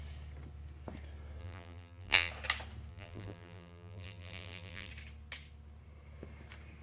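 Clicks and clacks of a Crosman Phantom break-barrel air rifle being handled and readied for the next shot, the loudest being two sharp clacks close together about two and a half seconds in. A steady low hum runs underneath.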